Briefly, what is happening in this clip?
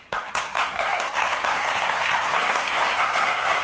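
Congregation applauding.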